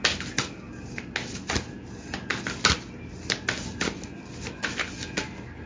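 Oracle cards being shuffled by hand: an irregular run of sharp card flicks and taps, a few each second, the loudest about two and a half seconds in.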